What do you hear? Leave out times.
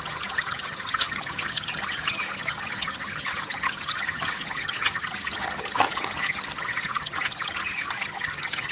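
Water trickling and splashing steadily from a fountain of stacked stoneware jars into a small pond.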